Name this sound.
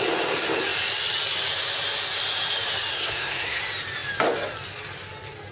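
angle grinder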